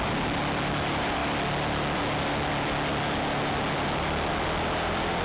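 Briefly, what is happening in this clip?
Racing kart's single-cylinder four-stroke engine running on track, its pitch drifting up and down with throttle, picked up by an onboard camera microphone so close that the sound is overloaded and distorted throughout.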